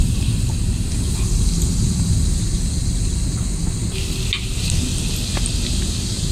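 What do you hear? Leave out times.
Breadcrumb-coated rice balls deep-frying in oil at 170°C in a small cast-iron pan: a steady sizzling hiss of bubbling oil, broken by a few sharp clicks.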